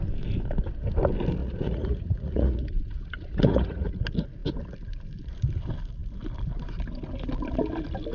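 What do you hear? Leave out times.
Muffled underwater sound picked up by a camera in a waterproof housing: a low, steady rumble of moving water with a few sharp clicks and knocks.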